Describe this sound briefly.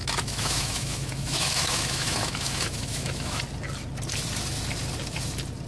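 Close-up chewing and mouth sounds of someone eating a loaded sub sandwich, with scattered crunches and crackles of handling, over a steady low hum.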